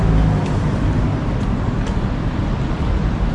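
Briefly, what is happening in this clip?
City street traffic: a steady rumble of cars on the road.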